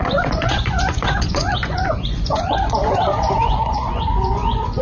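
Backyard chickens clucking, with sharp taps in the first two seconds. Over the second half a drawn-out wavering call runs under a quick series of high falling chirps from a smaller bird.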